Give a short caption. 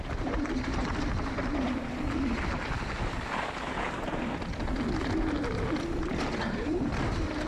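Downhill mountain bike running fast over a dirt trail: steady tyre roar and rattle of the bike with wind on the microphone, and a faint wavering hum under it.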